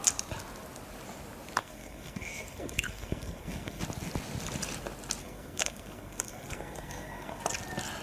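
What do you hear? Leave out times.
A person chewing rice and chicken curry eaten by hand, with wet mouth smacks and irregular sharp clicks scattered throughout, along with fingers squishing the rice on the plate.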